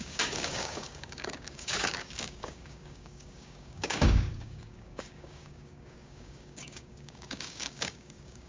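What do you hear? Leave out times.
Rustling and handling noises from a leather jacket as the wearer lifts and moves his arms.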